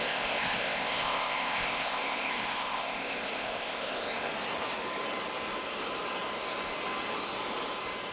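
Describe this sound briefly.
Electric blower running steadily with a thin motor whine, its air blast aimed at a pleated HVAC air filter to blow the dust out.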